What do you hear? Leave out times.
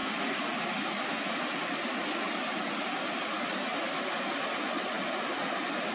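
Steady, even rush of ocean surf breaking along a beach.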